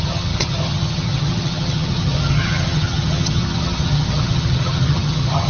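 Cat purring steadily as it suckles from a dog: a low, fast-pulsing rumble, with a single click near the start.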